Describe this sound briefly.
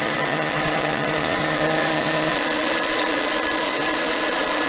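CNC router spindle with a 6 mm two-flute end mill milling aluminium plate: a steady whine of several tones over cutting noise.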